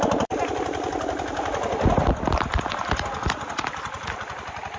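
A tubewell pump's engine running with a fast, even beat over the rush of water pouring from the pipe. From about two seconds in, water splashing straight onto the microphone adds loud crackling knocks.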